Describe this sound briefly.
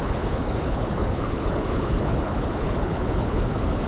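Steady rushing of river water.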